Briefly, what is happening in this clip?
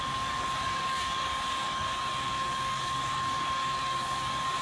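Demolition machinery running steadily, a low engine drone under a constant high whine.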